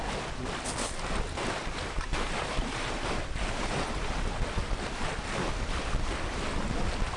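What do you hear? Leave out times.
Wind buffeting the microphone over small waves lapping on a pebble lakeshore, the level rising and falling unevenly.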